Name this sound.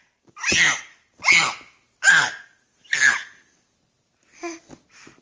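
baby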